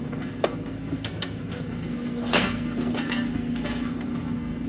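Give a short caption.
Formula 1000 race car being rolled and positioned on a metal chassis-setup platform: several metallic clinks and knocks.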